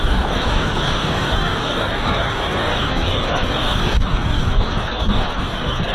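Steady rushing of falling water from an artificial waterfall, with a few brief louder bumps in the second half.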